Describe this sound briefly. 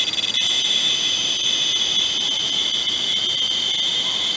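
Commodore 64 tape data played out as sound by a Tapuino SD-card tape emulator in a C1530 Datasette case while a .TAP file loads: a steady, high-pitched squeal.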